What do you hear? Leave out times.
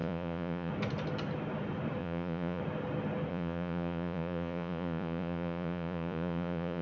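Steady electrical hum and hiss with a few faint, scattered clicks of a computer keyboard and mouse as values are typed in.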